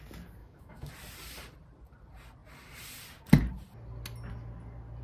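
Hands rubbing and sliding over a plastic-wrapped parcel, giving short stretches of hiss. One sharp thump, the loudest sound, comes about two-thirds through, then a low steady hum sets in.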